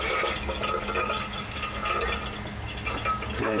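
Water being poured from an insulated bottle into a stainless steel kettle, a steady, fairly quiet pour as the kettle fills.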